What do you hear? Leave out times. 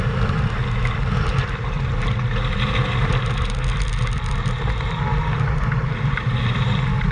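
Steady low rumble of wind buffeting a camera microphone and tyres on wet pavement while riding along a bike lane, with city traffic mixed in.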